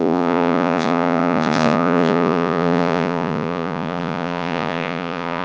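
BMW M3 E92 race car's V8 engine accelerating hard past, its note climbing in pitch to a peak about one and a half seconds in, with a few sharp cracks at its loudest. The note then drops slightly and holds steady as the car pulls away down the straight.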